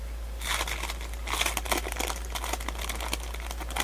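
A baseball card pack's wrapper crinkling and the cards rustling as they are handled, in a few irregular spurts, over a steady low hum.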